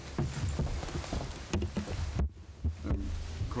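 Irregular dull low thumps and knocks with rustling, picked up close by courtroom desk microphones as a man gets up from his chair. The sound cuts out completely for a moment about halfway through.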